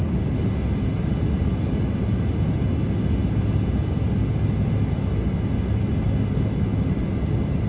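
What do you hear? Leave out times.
Steady cabin noise of an Embraer 175 airliner in flight: a loud even rush of air and twin-turbofan engine noise over a low hum.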